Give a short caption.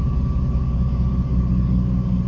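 2006 Jeep Liberty engine idling, heard from inside the cabin with no A/C load.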